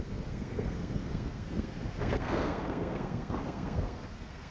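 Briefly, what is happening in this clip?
Strong wind buffeting the microphone in gusts, over the rush of river current.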